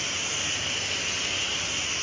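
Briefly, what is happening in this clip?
High-pressure washer lance spraying water onto a truck, a steady hiss.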